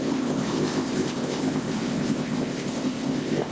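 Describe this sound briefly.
A truck's engine running steadily as it ploughs through deep floodwater, with the bow wave rushing and splashing along its side. The sound is loud and even.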